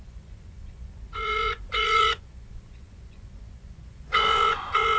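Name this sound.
telephone ring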